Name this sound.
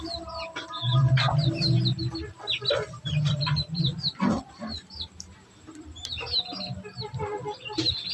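chicken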